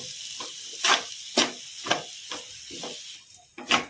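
Metal spoon stirring and turning poha in a metal pan, knocking and scraping against the pan about twice a second, over a faint sizzle.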